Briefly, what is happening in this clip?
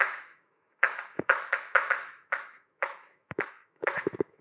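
Chalk writing on a blackboard: a quick run of scratchy strokes and taps.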